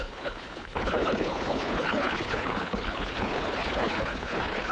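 Earth and stones pouring down into a dug canal, filling it in: a dense, steady rushing patter that starts about a second in.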